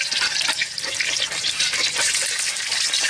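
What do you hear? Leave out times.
An egg frying in hot oil in a steel wok, sizzling and crackling, with a metal spatula scraping and clicking against the wok as it lifts and turns the egg.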